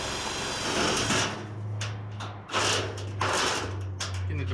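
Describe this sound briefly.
A cordless drill driving screws into galvanized steel studs.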